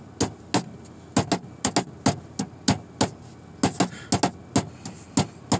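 A run of sharp percussive taps in an uneven rhythm, about three a second, kept up as a beat.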